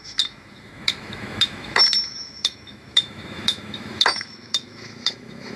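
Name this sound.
hammer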